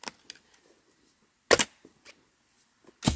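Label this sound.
knocking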